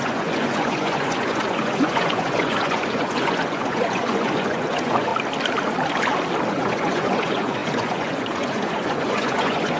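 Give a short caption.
Steady running water, like a flowing stream, an even rushing and trickling with no pauses.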